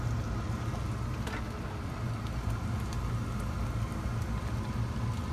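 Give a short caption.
Raw shrimp frying in hot oil in a nonstick pan.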